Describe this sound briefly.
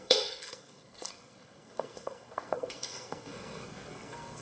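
Kitchen scissors snipping through dried pollack over a stainless-steel bowl and mesh strainer: a string of sharp clicks and clinks as the blades close and the pieces knock against the metal.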